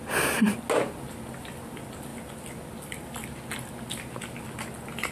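Toy poodle chewing a Greenies dental chew, faint irregular clicking crunches of teeth on the chew. A few short louder sounds come in the first second.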